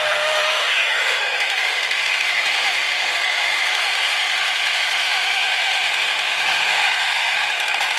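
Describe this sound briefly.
Stihl MS 661 Magnum two-stroke chainsaw cutting into a ponderosa pine trunk, its engine note dipping as the bar bites in.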